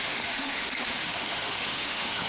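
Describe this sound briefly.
Water gushing steadily from a pipe into a large steel dough-mixer bowl and splashing onto the water pooling in it, as the mixer is filled for barbari bread dough.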